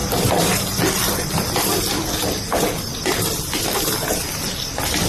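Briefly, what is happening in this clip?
A spatula stirring and scraping through thick Manchurian gravy in a pan, with irregular knocks against the pan's sides, over the steady sizzle of the gravy at the boil.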